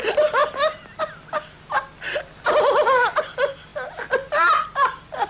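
Two men laughing in repeated fits: a drunk man's helpless giggling, with a second man laughing along.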